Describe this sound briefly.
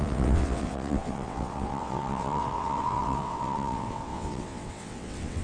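Rain falling steadily with rolling thunder.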